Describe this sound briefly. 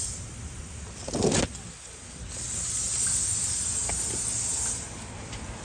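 Road traffic: a steady low rumble with passing-car hiss that swells and fades.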